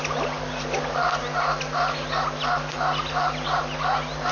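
A bird calling in a steady repeated series of short notes, about three a second, starting about a second in, over a steady low hum.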